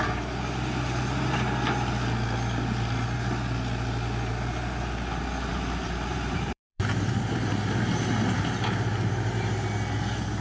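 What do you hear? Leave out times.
CAT 312C excavator's diesel engine running steadily under work, with scattered knocks and clatters of rock.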